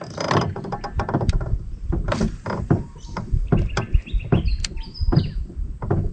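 Irregular knocks and clicks of fishing gear being handled in a small boat as a cast is readied. A bird gives a few short chirping calls in the middle.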